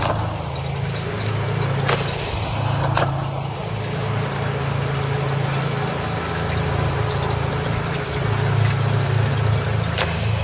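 Steady low drone of an engine running on the neighbours' landscaping equipment, with a few faint clicks.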